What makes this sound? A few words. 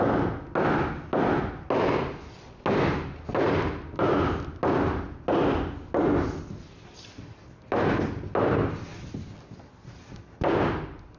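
block knocking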